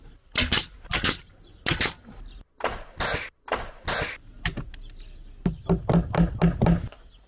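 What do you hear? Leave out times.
Pneumatic nail gun firing nails into OSB drawer panels.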